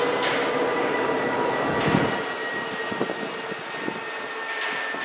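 Orenda OTF-3 industrial gas turbine coasting down after shutdown: a steady rushing with a whine that sinks slowly in pitch, the rotor turning down slowly because only the oil pump drags on it. A low thump about two seconds in.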